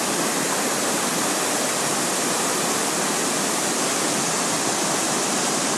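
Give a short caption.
Whitewater rushing steadily down a cascading waterfall over rock slabs and chutes, an even, unbroken rush of water.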